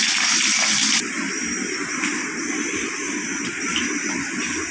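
Water poured from a jug into a metal wok, splashing into the pan and stopping abruptly about a second in; a much quieter steady hiss follows.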